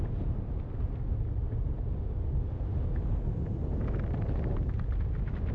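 Strong wind buffeting the microphone, a steady low rumble, while riding an electric skateboard. In the last two seconds, a windbreaker jacket flaps rapidly in the wind.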